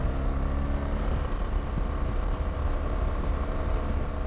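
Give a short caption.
BMW R1200GS Adventure's boxer-twin engine running under way, its pitch rising and falling with the throttle.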